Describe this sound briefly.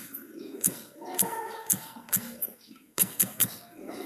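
About eleven sharp, quiet clicks in small irregular clusters as a number is typed on a smartphone's on-screen keyboard, one tap per digit.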